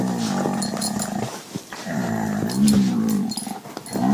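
A dog growling during rough play between a Dalmatian and a King Charles spaniel: three long, low growls, the last one shorter, each rising and falling in pitch.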